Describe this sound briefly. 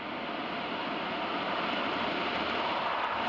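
Air Transat Airbus A330's twin jet engines running with a loud rush as the airliner rolls down the runway.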